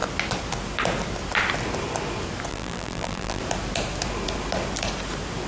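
Handling sounds as fresh cream is put into a steel mixer-grinder jar: a string of small, irregular clicks and taps, the sharpest about a second in.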